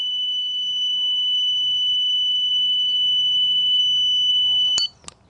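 Multimeter continuity beep, a steady high tone, sounding through a closed flame rollout limit switch as it is heated with a lighter. About four and a half seconds in, the beep cuts off with a sharp click, followed by a second click: the switch's bimetal snap disc has tripped and opened the circuit from overheating.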